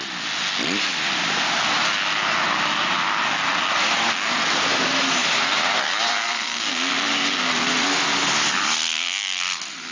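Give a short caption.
Motocross dirt-bike engines racing on the track, revving up and backing off as the riders work the throttle over the jumps.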